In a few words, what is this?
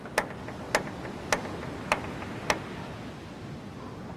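hammer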